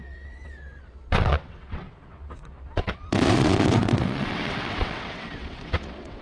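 Aerial fireworks bursting: a sharp bang and scattered pops, then a loud dense crackling burst about three seconds in that trails off into a fading hiss.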